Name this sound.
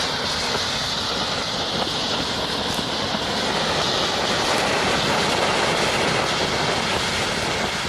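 Bengal flare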